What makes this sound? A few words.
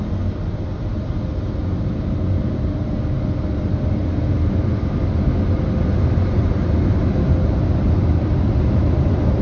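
car wash dryer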